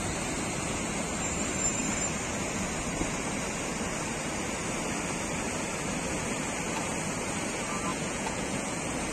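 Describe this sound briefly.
A mountain stream rushing steadily through a narrow rocky gorge, falling water splashing over rocks.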